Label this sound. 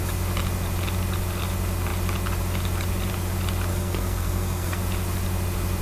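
chewing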